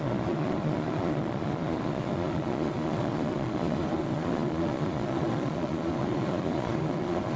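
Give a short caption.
Steady, loud cabin noise of a Ryanair Boeing 737 airliner in cruise: the hum of the jet engines and the rush of air over the fuselage, heard through the cabin window.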